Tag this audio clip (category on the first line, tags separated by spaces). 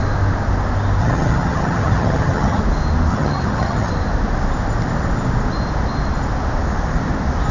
Soundscapes > Nature
weather-data alice-holt-forest nature modified-soundscape field-recording raspberry-pi Dendrophone sound-installation soundscape phenological-recording natural-soundscape artistic-intervention data-to-sound